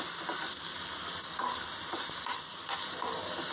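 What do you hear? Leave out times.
Soya chunks, onions and tomatoes sizzling in oil in a steel pan while a spatula stirs them, with scattered scrapes and taps of the spatula against the pan over a steady sizzle.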